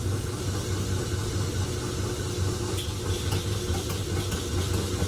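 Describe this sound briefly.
Homemade Scotch yoke flywheel engine being turned over on a belt by an electric motor with its ignition on, not yet running on its own. It gives a steady hum and hiss with scattered light clicks. Its first trial run still has timing, choke and possibly compression issues to work out.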